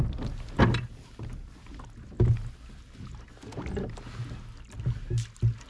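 Water splashing and dull knocks against a plastic kayak as a fish is scooped up in a landing net and lifted from the water, with several irregular thumps, the loudest about half a second in and again about two seconds in.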